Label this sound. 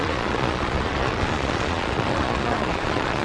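rain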